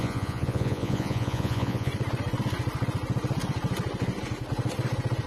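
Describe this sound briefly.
Motorcycle engine idling with a rapid, even putter.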